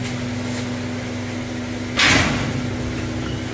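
A steady low electrical hum, with one sudden, short, loud noise about halfway through that fades within half a second.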